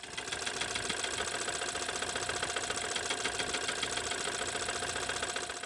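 Running engine with a rapid, even, metallic slapping knock: the sound of a failing (spun) rod bearing.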